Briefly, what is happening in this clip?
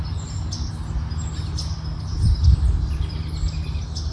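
Small birds chirping and twittering, many short calls over one another, with low rumbling gusts of wind noise that swell several times.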